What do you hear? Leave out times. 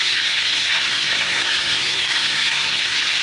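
Whole split quail frying in hot oil in a wok.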